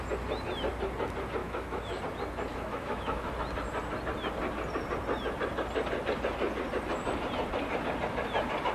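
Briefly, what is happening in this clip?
Steam locomotive working hard with a train, its exhaust beating rapidly, growing steadily louder as it approaches.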